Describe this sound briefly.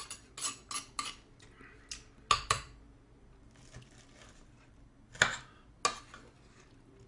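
A metal spoon and fork clinking and scraping against plates, a steel tray and a bowl during a meal.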